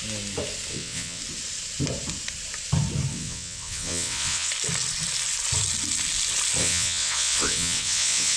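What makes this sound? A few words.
frying food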